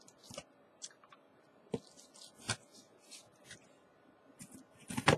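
Hands handling and turning a cardboard shipping box sealed with heavy-duty packing tape: scattered short crackles and scrapes, with a louder cluster of scraping about four and a half seconds in.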